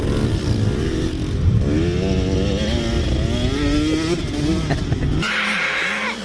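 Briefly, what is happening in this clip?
Small motocross dirt bike engines revving hard, the pitch climbing and dropping over and over as the bikes accelerate and shift.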